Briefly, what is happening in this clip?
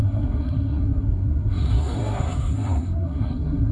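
A woman snoring in her sleep with her mouth open.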